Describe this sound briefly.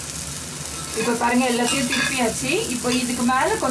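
Butter sizzling steadily in a cast-iron skillet as banana slices fry, with scattered sharp pops and clicks.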